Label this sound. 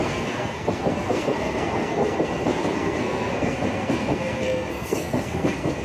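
train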